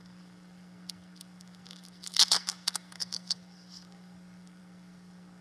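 Communion bread being handled: a burst of crackling and rustling about one and a half seconds in, lasting a second and a half, over a faint steady hum.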